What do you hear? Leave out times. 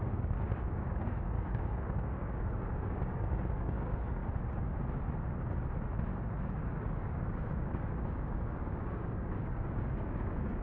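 Four RS-25 liquid hydrogen–oxygen rocket engines of the SLS core stage firing in a static hot-fire test: a steady, deep roar with faint crackles on top, with no change in level.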